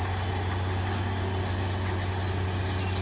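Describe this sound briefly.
Heavy diesel engine running steadily with a low drone.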